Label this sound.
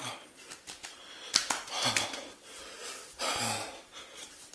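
breathing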